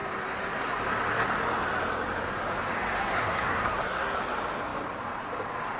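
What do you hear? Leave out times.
An engine running steadily beside a street.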